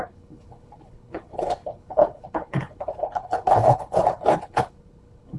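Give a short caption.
Kitchen containers being handled: a scatter of light clicks and taps.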